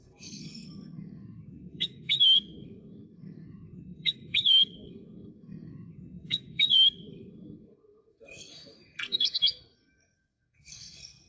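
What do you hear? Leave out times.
Ruby-throated bulbul (kutilang emas) calling.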